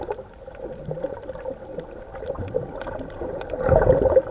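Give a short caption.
Underwater breathing.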